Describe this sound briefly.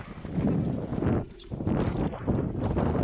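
Hardtail mountain bike rolling fast over rough dirt: tyres rumbling and the bike rattling and clattering over the bumps, with wind buffeting the chest-mounted action camera's microphone.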